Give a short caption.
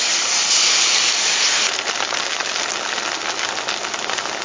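Dumplings frying in a skillet, sizzling.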